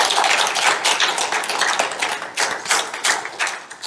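Congregation applauding, a crowd of irregular hand claps that thins out and dies away toward the end.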